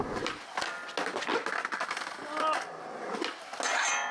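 Skateboard sounds: wheels rolling on asphalt, then a run of sharp wooden clacks of the board popping and striking. Near the end the board scrapes along a metal handrail and lands with a sharp clack.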